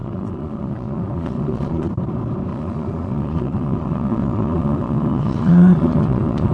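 Engine and road noise of a Thaco Mobihome sleeper coach heard from inside the cabin while it drives, a steady hum that slowly grows louder, with a brief louder sound about five and a half seconds in.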